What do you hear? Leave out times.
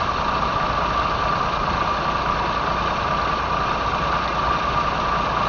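Boat's inboard engine idling steadily, with a constant high whine over the engine note.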